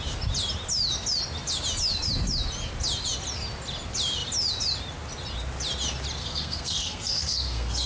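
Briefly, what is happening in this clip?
Small songbirds chirping over and over, many short high chirps that each slide down in pitch, over a faint low background hum.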